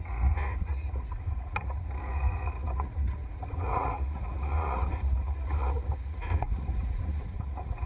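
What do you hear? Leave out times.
Wind buffeting the microphone with water rushing past the hull of a Melges 24 sailboat under way, a steady rumbling noise, with crew voices now and then.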